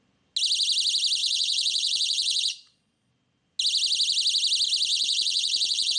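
Magnetic door/window entry alarm sounding a loud, high-pitched, rapidly warbling beep in two bursts of about two seconds each, with a short gap between them. It is set off by the magnet strip being moved away from the alarm unit, as an opened door or window would do.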